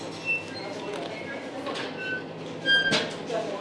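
Bakery shop background: a low hum of distant voices with scattered short, high clinks, and one louder, sharper clink about three seconds in.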